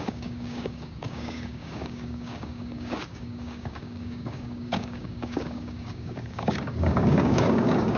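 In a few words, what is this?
footsteps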